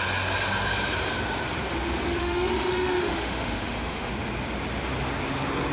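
Large intercity coaches' diesel engines running as one bus pulls away and another drives past, over a steady hiss from tyres on the wet road.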